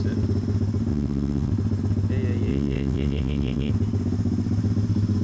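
125cc pit bike's single-cylinder engine, fitted with a Nibbi carburettor, idling steadily. A short run of high-pitched beeps sounds a little past two seconds in.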